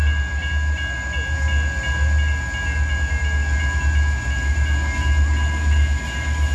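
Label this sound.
freight train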